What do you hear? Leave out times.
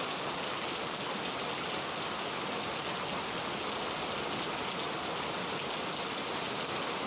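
Steady, even hiss like falling rain, with no rhythm or breaks.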